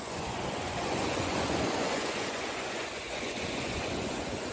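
Sea surf washing up a sandy beach: a steady rush of waves.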